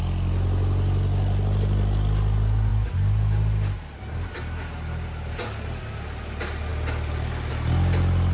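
Engine of an airport ground-support vehicle running steadily. It is loud at first, drops away about three and a half seconds in, and comes back up strongly about seven and a half seconds in.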